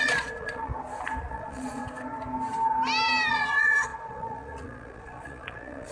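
A kitten meowing twice: a short meow right at the start and a longer, louder meow about two and a half seconds in.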